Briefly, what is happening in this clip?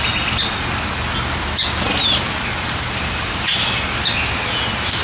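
Outdoor ambience of birds chirping in the background.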